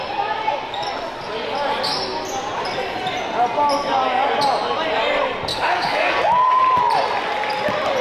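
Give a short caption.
Basketball being dribbled on a hardwood gym floor, with sneaker squeaks and players' and spectators' voices.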